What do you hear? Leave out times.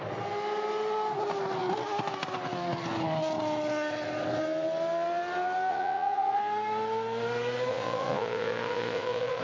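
Ferrari F2002 Formula One cars' V10 engines at high revs, several cars overlapping. Their pitch climbs under acceleration and drops in steps at upshifts and on lifting off.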